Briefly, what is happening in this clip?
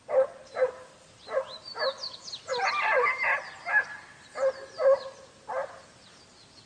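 Foxhounds baying faintly from far off, trailing a wild boar. Drawn-out bays come first.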